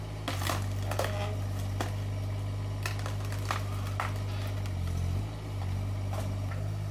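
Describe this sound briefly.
Kubota mini excavator's diesel engine running steadily under hydraulic load as its log-splitter attachment works, the engine note dipping briefly several times.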